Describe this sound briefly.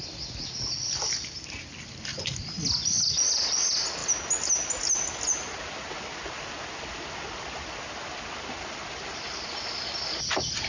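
Water from a garden hose running into a bowl of leafy greens, with splashes and short knocks as the greens are washed by hand. Songbirds chirp in three short spells over it.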